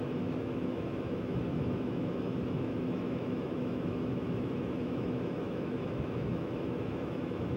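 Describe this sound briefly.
Steady wind rush with a constant low hum underneath.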